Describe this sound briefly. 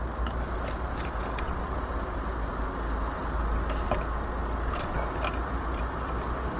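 Steady road-traffic rumble.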